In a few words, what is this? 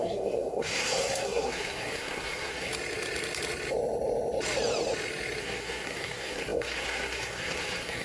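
RC excavator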